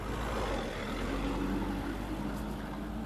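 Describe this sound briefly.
A motor vehicle's engine running close by, with a low rumble.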